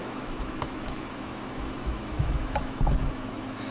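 Handling noise from a camera being picked up and carried: a few sharp clicks and low thumps, with more of them close together near the end, over a steady low hum.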